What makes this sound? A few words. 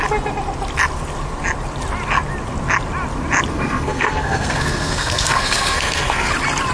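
animal calls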